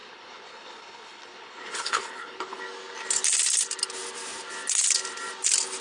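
Small tin of black paint and a paintbrush being handled: a few light clicks, then three short, harsh scraping bursts, the first and longest about three seconds in.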